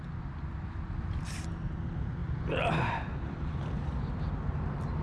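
An angler casting a lure: a short hiss as the line goes out about a second in, then a breathy sigh from him about two and a half seconds in, over a steady low rumble.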